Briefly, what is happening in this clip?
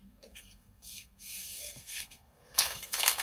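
Self-adhesive sealing tape being handled, its protective backing film peeled away as the tape is pressed on. It comes as short, hissy rustles with pauses between them.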